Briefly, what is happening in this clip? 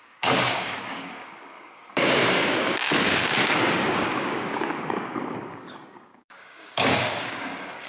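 Fox Fireworks Koto Festival 24-shot consumer fireworks cake firing.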